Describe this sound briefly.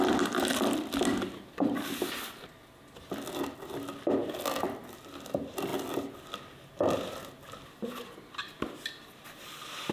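Food-preparation handling sounds: utensils and dishes knocking, clinking and scraping. There are two short rustling bursts.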